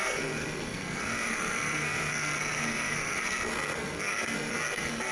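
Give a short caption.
Amateur radio receiver audio.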